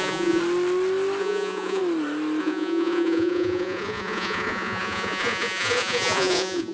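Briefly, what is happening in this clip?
Supercharged LSA V8 of a heavily modified Cadillac CTS-V at full-throttle drag-strip acceleration, pitch climbing through each gear and dropping back at every upshift. Heard over several edited runs, two of them starting from a low rumble at the line before the launch.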